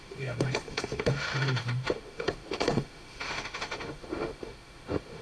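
Handling noise: a run of sharp clicks and knocks as things are moved about and set down on a desk, with a short rustle about three seconds in.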